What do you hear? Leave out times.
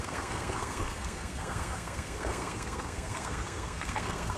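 Outdoor wind rumbling on the microphone, with scattered light clicks and knocks.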